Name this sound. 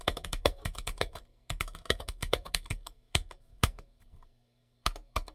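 mechanical keyboard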